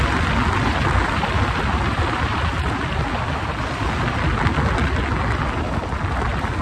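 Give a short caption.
Motorcycle riding at road speed.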